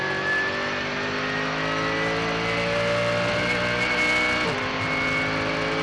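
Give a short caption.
Mercedes-AMG GT3's naturally aspirated V8 heard onboard at full throttle.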